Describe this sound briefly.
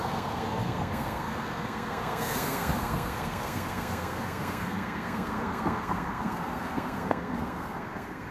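A car passing on the road.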